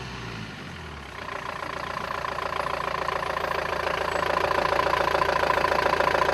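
Iveco turbo-diesel engine of a Magnum VAV off-roader running as the vehicle drives up, growing louder from about a second in and then holding steady.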